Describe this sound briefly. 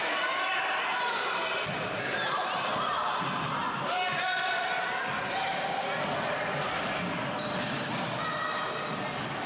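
A basketball being dribbled on a hardwood gym floor during a youth game, with many voices talking and calling out over it in a large gymnasium.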